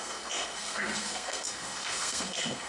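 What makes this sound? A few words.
clicks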